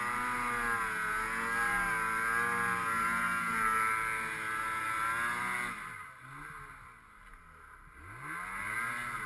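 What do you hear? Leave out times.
Ski-Doo 600 HO two-stroke snowmobile engine held at high revs while plowing through deep powder, its pitch wavering with the load.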